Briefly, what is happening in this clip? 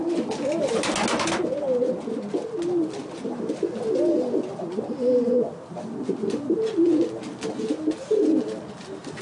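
Domestic pigeons cooing, several overlapping low warbling coos going on almost throughout.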